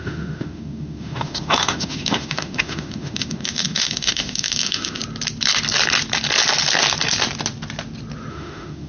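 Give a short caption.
A hockey card pack's wrapper being torn open and crinkled by hand.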